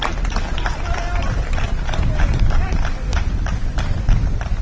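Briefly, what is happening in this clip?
Voices calling out during a football match.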